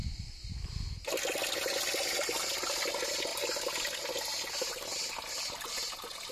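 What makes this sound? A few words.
fountain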